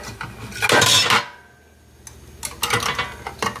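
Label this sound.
tongs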